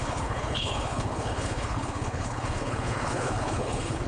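Motorcycle engine running steadily under way, its low pulsing under a rush of road noise, with a short high tone about a second in.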